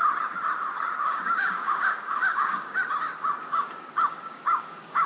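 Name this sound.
animal chorus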